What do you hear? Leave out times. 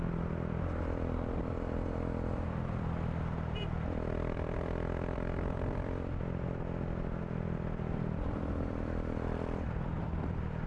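Bajaj Dominar 400's single-cylinder engine running steadily at highway cruising speed, about 85 km/h, through an Akrapovic slip-on muffler with the catalytic converter replaced by a resonator.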